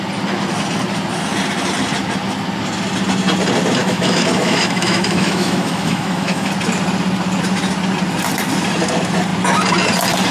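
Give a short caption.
Tractor mowing tall grass, its engine a steady drone throughout.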